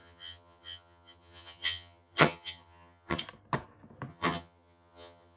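Scissors cutting open a plastic packet: a quick run of sharp snips and short rasps of plastic, clustered about one and a half to four and a half seconds in.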